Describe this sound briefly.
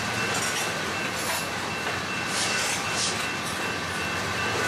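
Real BNSF freight train rolling past at trackside: steel wheels on rail with a clickety-clack and some wheel squeal.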